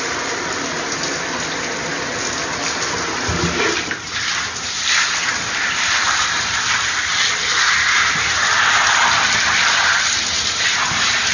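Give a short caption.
Handheld shower spraying water onto a muddy springer spaniel in a shower tray: a steady hiss of running water that shifts in tone now and then.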